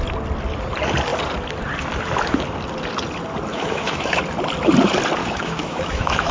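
Hooked steelhead thrashing and splashing at the surface of a shallow river as it is played in, over the river's flowing water. The biggest splash comes about five seconds in.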